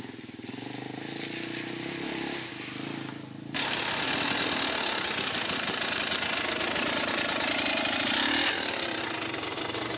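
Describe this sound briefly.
Two-stroke KTM 300 EXC enduro motorcycle engine running at low speed over rough trail, heard from the rider's helmet.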